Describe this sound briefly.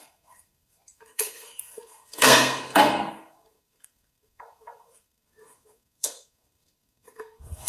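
Hand handling noises at a small engine as the spark plug lead is refitted after a spark test: scattered clicks, knocks and rustles with quiet gaps.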